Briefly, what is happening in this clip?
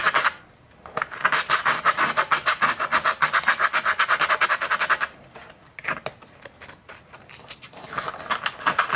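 Coarse 100-grit sandpaper rubbed rapidly back and forth by hand over the servo mounting base of a molded composite glider wing, scuffing it before it is glued. The rasping comes in runs, broken by short pauses.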